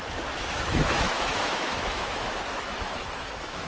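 Small sea waves washing and breaking over shoreline rocks, with a stronger wash about half a second in. Wind buffets the microphone throughout.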